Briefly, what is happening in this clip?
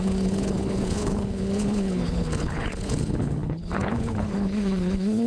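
FPV quadcopter's electric motors and propellers humming at a steady pitch, recorded on the GoPro aboard, with wind rushing over the microphone.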